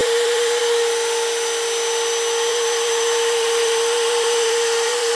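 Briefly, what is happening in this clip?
DeWalt compact router running steadily at full speed: a high whine over a dense hiss.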